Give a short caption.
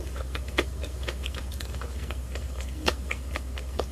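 Close-up chewing of potato salad toast: a run of small wet mouth clicks.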